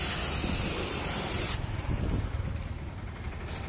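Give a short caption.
A pressure washer's high-pressure water jet spraying a car's muddy bodywork and wheel arch: a steady spray over a low rumble.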